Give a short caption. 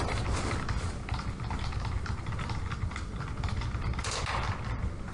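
Typing on laptop keyboards: irregular runs of clicking keystrokes over a steady low room hum.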